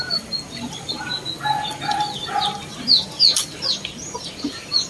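Birds calling: short clucking notes and a run of quick falling chirps, with one sharp click about three and a half seconds in.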